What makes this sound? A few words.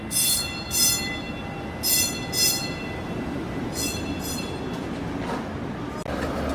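streetcar bell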